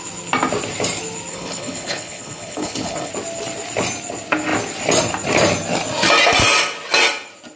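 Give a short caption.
Wooden ladle stirring chicken pieces in masala in an earthenware cooking pot: frequent knocks and scrapes against the pot over a light sizzle.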